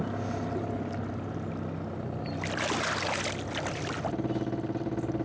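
A striped bass dropped back over the side of the boat, splashing into the water about three seconds in, over a boat motor's steady idle. Near the end a second, steadier hum with a fast pulse joins the motor.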